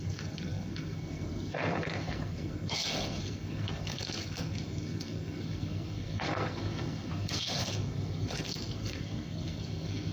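Wire mesh strainer scooping boiled peanuts out of the broth in a metal wok, with about six sharp clinks and knocks of the strainer against the pan spread through, and quieter wet scraping between them.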